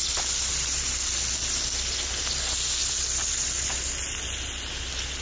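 Meat sizzling as it cooks: a steady hiss with a few faint clicks.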